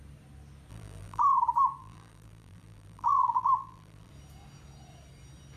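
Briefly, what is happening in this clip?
Zebra dove cooing.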